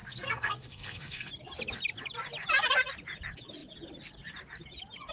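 Young chickens cheeping over and over in short high calls, with a louder run of calls about two and a half seconds in.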